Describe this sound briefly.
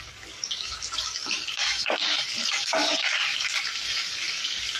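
Sliced onions, green chillies and fresh curry leaves sizzling in hot oil in a nonstick frying pan.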